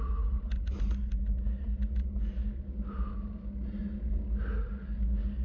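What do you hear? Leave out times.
Steady low rumble of wind and road noise on a bicycle-mounted camera as the bike climbs.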